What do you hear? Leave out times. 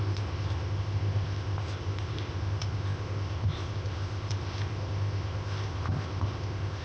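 Chili chicken being stir-fried in a wok with a wooden spatula, over a steady low hum. Light clicks of the spatula come throughout, and a quick run of about five knocks.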